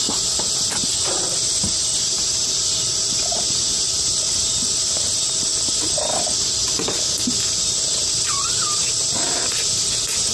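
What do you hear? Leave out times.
Kittens clambering over paperback books on a shelf: scattered light knocks, scratches and rustles of paper, with a few brief faint mews, over a steady high hiss.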